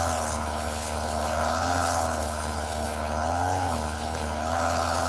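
Two-stroke engine of a STIHL FR3001 backpack brushcutter running at high speed while its nylon trimmer line cuts grass. The pitch sways as the line is swung through the grass, with a deeper dip a little past the middle.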